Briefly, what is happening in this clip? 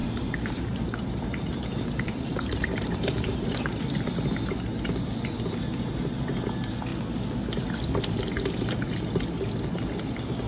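A small electric pet water fountain running, its jet of water trickling and splashing steadily back into the plastic bowl, with a low steady hum underneath.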